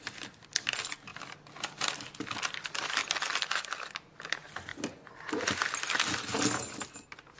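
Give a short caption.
Small 3D-printed stainless steel parts clinking and jingling against one another as a bag of them is handled and tipped out, with the plastic bag rustling and crinkling.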